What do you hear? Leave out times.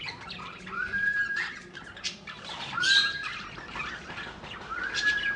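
Budgerigars and other small pet parrots calling in an aviary.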